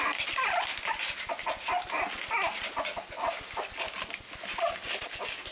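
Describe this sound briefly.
A litter of three-week-old West Highland White Terrier puppies squeaking and whimpering in many short, high calls.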